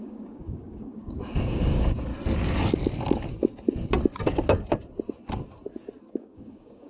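Handling noise on a fishing kayak: a burst of rushing noise about a second in, then a quick run of irregular clicks and knocks that thins out toward the end.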